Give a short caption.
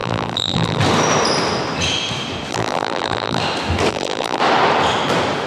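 Squash rally: the ball striking rackets and the court walls in several sharp, echoing hits.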